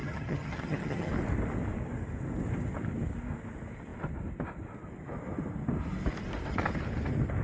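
Wind buffeting the camera microphone over the rumble of a Trek Top Fuel 8 mountain bike's tyres and frame on a fast forest-trail descent. Sharp clattering knocks come in the second half, as the bike runs across wooden boards.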